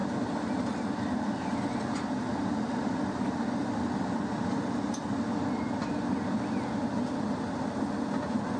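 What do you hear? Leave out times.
A heavy engine running steadily at an even level.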